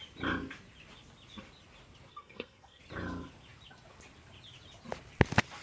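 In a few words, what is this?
pig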